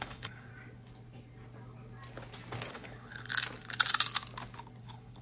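Original Funyuns onion-flavoured snack rings being chewed, mostly quiet, with a short burst of crunching and snack-bag crinkling a little past halfway.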